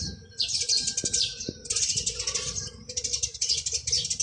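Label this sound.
songbird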